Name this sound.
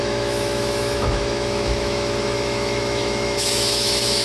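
spray gun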